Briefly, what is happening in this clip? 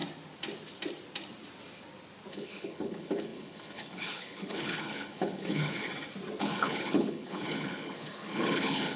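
Puppy searching along a row of wooden scent boxes: scattered light taps and knocks. Quiet voices murmur now and then.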